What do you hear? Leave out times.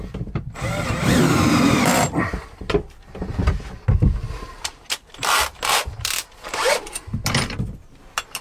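Cordless drill-driver driving screws into pine cabinet parts: several runs of a motor whine that climbs and drops in pitch with the trigger.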